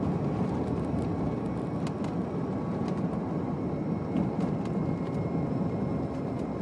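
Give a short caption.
Inside a 1992 Renault 9 converted to electric drive, climbing a sustained steep grade.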